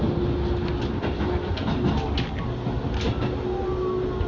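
Keisei 3700-series electric train running at speed, heard from inside the leading car: a steady wheel-on-rail rumble with a constant hum and irregular sharp clicks as the wheels pass over rail joints.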